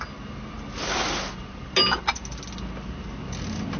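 Steel socket and extension bar clinking onto the oil drain plug under a Hyundai Porter 2 truck: a loud ringing metal clink about two seconds in, then a quick run of lighter clicks, with a brief hiss just before.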